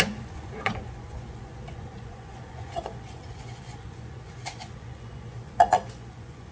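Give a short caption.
Scattered clicks and knocks of dishes and utensils being handled at a kitchen sink.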